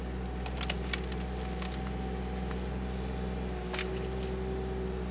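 KYMRON ZX22D mini excavator's diesel engine running steadily under load while it pushes on a tree, the wood cracking and splintering in short sharp snaps: a few in the first second and a stronger one about four seconds in. A steady whine comes in about four seconds in.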